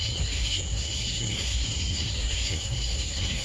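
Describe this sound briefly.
Steady chorus of night insects singing at several high pitches at once, over a steady low rumble.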